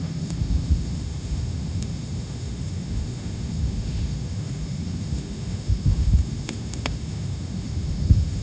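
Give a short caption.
Insects, cricket-like, chirring steadily in a high, even drone, over an uneven low rumble.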